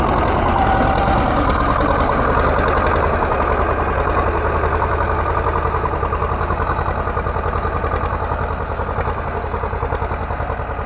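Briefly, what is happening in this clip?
T-25 Vladimirets tractor's two-cylinder air-cooled D-21 diesel engine running under load while pulling a plough.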